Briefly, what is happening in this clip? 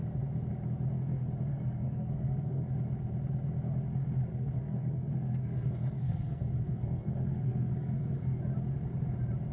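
Formula Silverstone single-seater's 1.6-litre Ford Duratec four-cylinder engine idling steadily at a standstill, heard close up from a camera mounted on the car.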